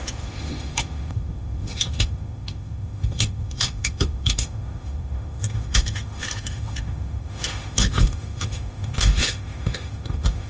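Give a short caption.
Scattered small clicks and taps of a screwdriver and small metal and plastic parts being handled in an airsoft rifle's lower receiver while a trigger board is fitted.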